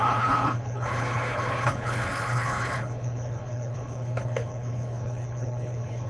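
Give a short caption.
Cricut Maker cutting machine running a job.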